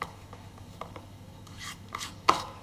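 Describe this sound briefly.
Metal spoon stirring thick icing in a bowl, scraping and clinking irregularly against the bowl's sides.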